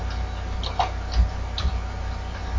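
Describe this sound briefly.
Typing on a computer keyboard: faint, irregular key clicks spread through.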